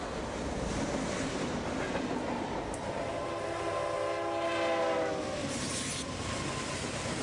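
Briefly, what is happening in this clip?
Freight trains passing with diesel locomotive air horns sounding several times over the rumble and wheel clatter of the cars.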